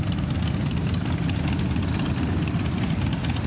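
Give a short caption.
Many motorcycles, mostly large cruisers, running at low speed in a slow procession: a dense, steady, low engine sound with no single bike standing out.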